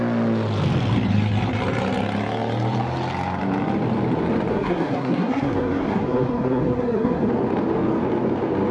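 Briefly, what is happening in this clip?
Engine of a 1960s Turismo Carretera racing coupe (cupecita) run hard on track.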